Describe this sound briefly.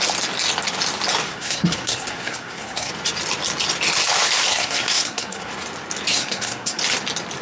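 Small plastic zip-lock bags of resin diamond-painting drills crinkling and rustling as they are handled and set down on a table, the beads inside rattling and clicking.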